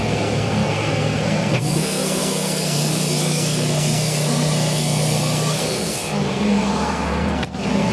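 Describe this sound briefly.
Wood-Mizer portable band sawmill running, its engine droning steadily while the band blade cuts through a treated pine utility pole.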